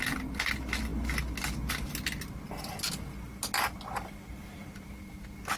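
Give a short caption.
Irregular clicks, taps and rattles of a small plastic power-supply case and its circuit board being handled as the board is worked out of the case.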